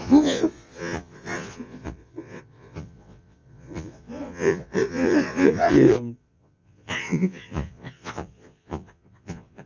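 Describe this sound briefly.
People's voices talking indistinctly and laughing.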